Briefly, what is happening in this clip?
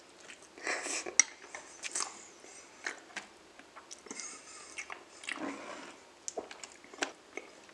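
Close-miked mouth eating raw honeycomb and a spoonful of chili-flake sauce.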